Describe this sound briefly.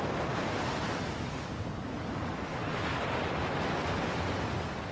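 Ocean surf.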